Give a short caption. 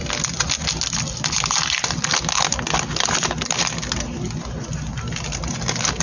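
Foil wrapper of a Pokémon booster pack crinkling as it is handled and opened.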